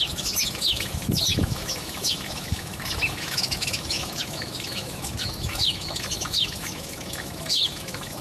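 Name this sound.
sparrow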